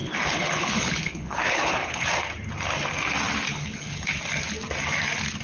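Chopped dry fruits, mostly sliced almonds, sliding off a board and dropping onto a pan of ghee-roasted moong dal: a noisy, hiss-like spill in several pushes of a second or so each, with a sharp tap a little over four seconds in.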